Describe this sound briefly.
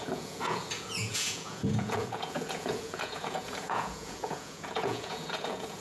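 Irregular knocks, taps and rustles of objects being handled on a kitchen counter.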